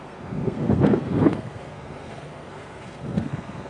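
Wind buffeting the microphone over the open sea, with a loud rushing gust about a second in and a weaker one near three seconds, over a steady low hum.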